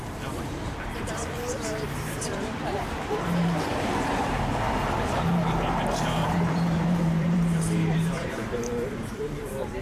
leipzig, im NochBesserLeben
im außencafé des NochBesserLeben in der merseburger straße ecke karl-heine-straße. straßenverkehr, stimmen der gäste. einige reagieren dann aufs mikrophon und machen absichtliche geräusche.
Leipzig, Deutschland, 31 August 2011, ~21:00